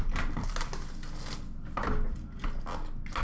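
Hockey card packaging being opened by hand: a string of short, irregular crinkling and tearing rustles.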